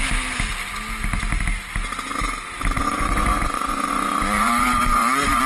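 Dirt bike engine revving while riding on a dirt track: its pitch climbs near the start, drops back as the throttle eases, then climbs again about four and a half seconds in. Scattered knocks run through it.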